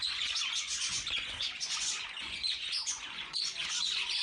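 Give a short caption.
A flock of budgerigars chattering and chirping together in a dense, continuous stream of short, high calls.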